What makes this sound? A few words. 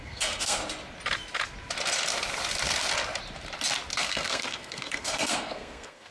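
plastic bag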